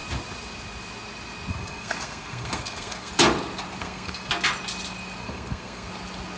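Rear-loader garbage truck running at idle with a steady hum, while rubbish is thrown by hand into its rear hopper. There is a loud thump a little over a third of the way in and a cluster of clattering knocks near the end.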